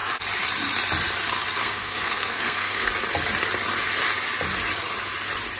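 Raw chicken strips just added to a non-stick frying pan of coconut oil, garlic and onion, sizzling with a steady frying hiss while a wooden spatula stirs and pushes them around.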